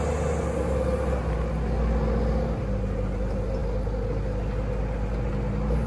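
Vehicle engine running with a steady low rumble, its note shifting about two and a half seconds in.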